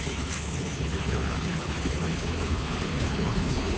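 Steady low rumble of engines, like road traffic close by, with a faint even hum under it.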